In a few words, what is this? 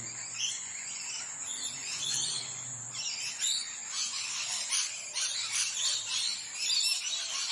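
parrot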